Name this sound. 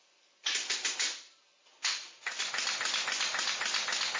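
sewing machine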